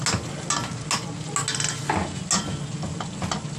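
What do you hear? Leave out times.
A metal spoon stirring vegetables in a stainless steel pot: irregular scrapes and knocks against the pot.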